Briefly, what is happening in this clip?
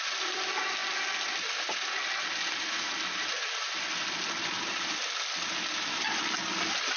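Rice sizzling as it fries in an iron wok.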